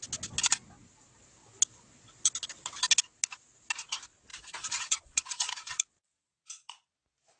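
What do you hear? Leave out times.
Metal spoon stirring thick sunscreen emulsion in a glass beaker, clinking and scraping against the glass in irregular clicks; the cream is thickening as it cools.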